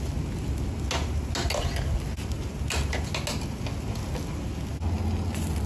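Kebab skewers clicking and tapping on a charcoal grill: a handful of sharp clicks, some in quick pairs, in the first half, over a low steady rumble.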